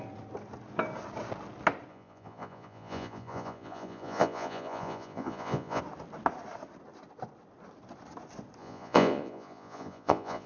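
Irregular clicks, knocks and rubbing of the plastic fender liner and bumper as gloved hands pull them apart, with a louder knock about nine seconds in.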